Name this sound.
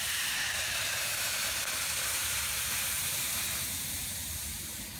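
steam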